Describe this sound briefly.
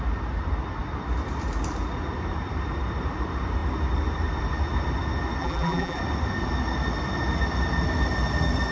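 Sound Transit Link light rail train approaching and pulling into the station: a steady rumble growing louder.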